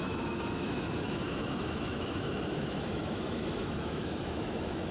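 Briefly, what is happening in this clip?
New York City Subway train pulling out of the station and accelerating into the tunnel. Its propulsion gives several steady high tones over the rumble of the wheels.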